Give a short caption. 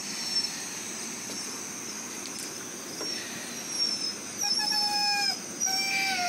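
A dog whining in long, high, drawn-out cries over a faint steady background.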